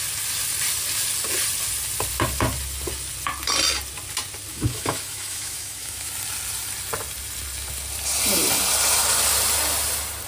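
Chopped dry fruits and mawa sizzling in hot ghee in a non-stick frying pan, with a metal ladle scraping and knocking against the pan. About eight seconds in, a louder hiss lasts about two seconds as the hot ghee and nuts are tipped into the pot of milk.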